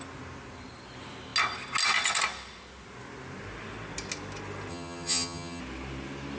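Stainless steel parts of a vegetable dicing machine clinking as they are fitted together by hand: a short metal clatter about a second and a half to two and a half seconds in, the loudest sound, then a few light clicks.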